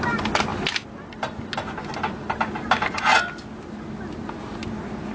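Small clicks and clinks of a stirrer in a paper cup and of a camping kettle being handled, with a louder clatter about three seconds in, over a steady low hum.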